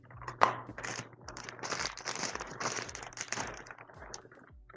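Clear plastic packaging wrapped around a gaming chair seat crinkling and rustling as it is handled, with a sharp click a little over half a second in.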